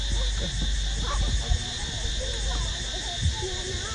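Steady, high-pitched chorus of insects buzzing without a break, with faint short voices underneath.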